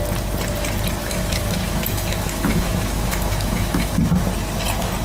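Siamese cat lapping water from a wine glass: faint, irregular wet licking clicks. Two dull knocks follow each other quickly about three and a half seconds in.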